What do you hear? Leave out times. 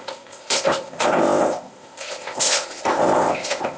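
LED backlight strip being prised and pulled off a monitor's metal back chassis by hand.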